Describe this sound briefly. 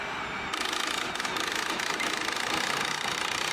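Utility digger-derrick truck's engine running steadily.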